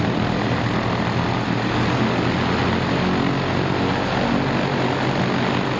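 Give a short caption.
A Douglas Dakota's two Pratt & Whitney R-1830 Twin Wasp radial engines idling steadily on the ground, propellers turning.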